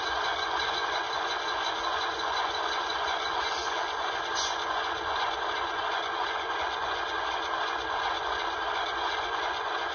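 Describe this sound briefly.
Steady diesel-engine idle from the sound decoder of a Rapido HO-scale MLW M420W model locomotive, played through the model's small speaker, so it is thin with no bass.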